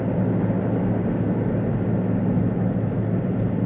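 Car driving steadily along a road: an even drone of engine and tyres with a constant low hum.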